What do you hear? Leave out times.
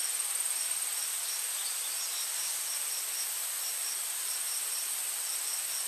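Insects trilling.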